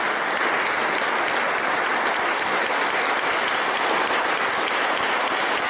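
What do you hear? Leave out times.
Audience applauding steadily, without a break.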